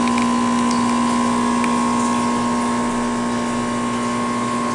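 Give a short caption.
Steady electric hum of aquarium equipment with water noise from the tank's pump.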